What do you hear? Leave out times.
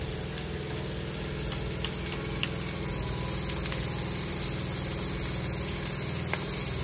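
Balls of ground beef sizzling in a frying pan on a gas stove over a steady low hum.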